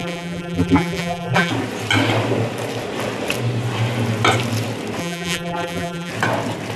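A hand squeezing and kneading a moist mixture of chopped leaves and rice flour in a stainless steel bowl, a soft wet crackle broken by irregular sharp taps against the metal bowl, over a steady low hum.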